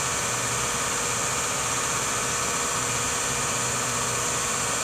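Steady electrical hum with hiss and no other sound, the noise floor of a silent home-movie transfer.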